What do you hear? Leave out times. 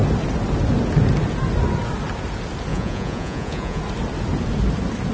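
Heavy rain pouring down on a street, with thunder rumbling in long rolling swells several times.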